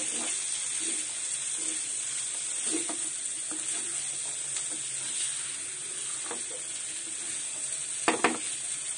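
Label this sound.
frying pan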